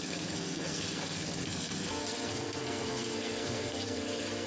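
Kitchen mixer tap running into a stainless-steel sink while soapy hands are rubbed and rinsed under the stream, a steady splashing. Steady tones sit underneath and change pitch about two seconds in.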